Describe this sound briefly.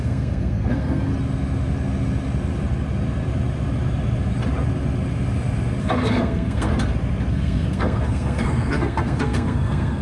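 Hitachi ZX130-5N excavator's diesel engine running steadily under load as the hydraulics work the boom, bucket and thumb, with occasional sharp knocks.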